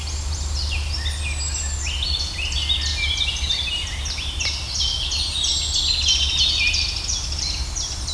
It's very uncommon to have a short time without planes and I took advantage to record the forest during this short period. The masters of the woods : Robin, Common Pheasant, Eurasian Blackcap, Wood Pigeon, Blackbird, Common Chiffchaff. Discreet : Eurasian Wren, Great Spotted Woodpecker (5:50 mn), Western Jackdaw, one human and a dog, plump mosquito on the microphone.